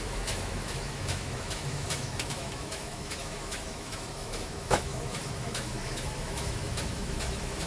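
Street-stall ambience: a gas stove burner's steady hiss over the low rumble of street traffic, with scattered light ticks and one sharper clank about four and a half seconds in.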